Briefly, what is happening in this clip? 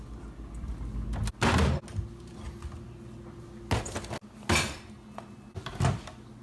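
Kitchen handling noise: a series of irregular knocks and thunks as a cutlery drawer and doors are opened and shut and things are picked up, over a faint steady hum.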